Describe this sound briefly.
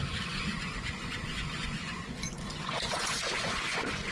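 Water splashing and sloshing around a small boat, coming in several louder spells, with scattered sharp knocks and clicks.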